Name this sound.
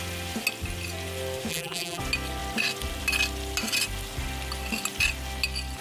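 frying onions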